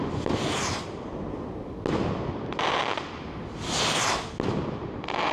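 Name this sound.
firework rocket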